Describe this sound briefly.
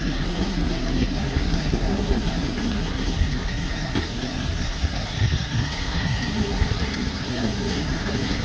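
Backhoe loader's diesel engine running steadily under load while the rear backhoe arm digs and swings.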